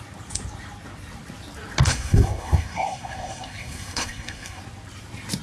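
Two dull thumps on a glass door, close together about two seconds in, followed by a softer knock and a few faint taps.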